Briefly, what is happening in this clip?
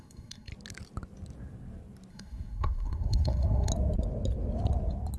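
Hands rubbing and cupping close over a sensitive ASMR microphone: a low rumbling rustle with scattered sharp crackles, and a hollow tone that sweeps up and down as the hands shift.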